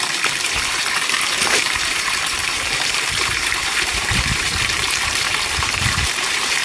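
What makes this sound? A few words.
water tap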